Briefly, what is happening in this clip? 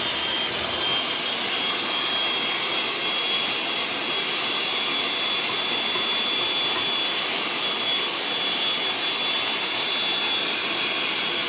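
Electric hand mixer running steadily, its beaters whirring through cake batter, with a steady high-pitched whine from the motor.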